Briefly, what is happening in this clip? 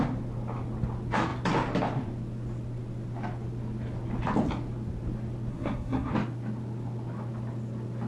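Scattered knocks and clatters of a toy car transporter, die-cast toy cars and a child moving about on a hardwood floor.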